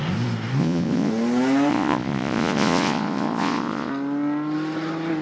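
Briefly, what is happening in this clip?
Sports car engines revving hard as several cars accelerate down a race track straight. The pitch climbs, drops at each upshift and climbs again.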